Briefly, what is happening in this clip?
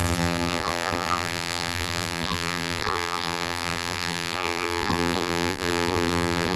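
Stir-frying in a wide metal wok: a steady sizzle as a wooden spatula stirs and scrapes the food, with sharp knocks of the spatula against the metal now and then.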